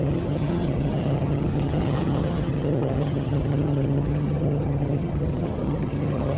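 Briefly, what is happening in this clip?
Enduro dirt bike engine heard from on board, revving up and down as the rider accelerates and shifts along a dirt track.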